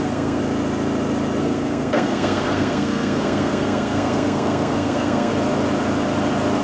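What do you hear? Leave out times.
Panasonic NA-168VG2 inverter front-loading washing machine running, its motor and drum giving a steady hum with a fast pulsing rhythm, struggling to get its final spin going.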